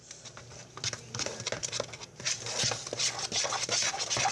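A spoon stirring pancake batter in a bowl, with irregular clicks and scrapes against the bowl.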